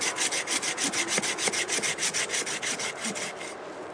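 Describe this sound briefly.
Gardenic folding pruning saw cutting through a thick tree root by hand with quick back-and-forth strokes.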